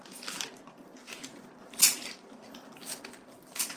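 Pruning shears snipping and scraping through the roots and potting soil of a root ball to cut away moldy roots. The sound is several short crisp snips, the loudest about two seconds in.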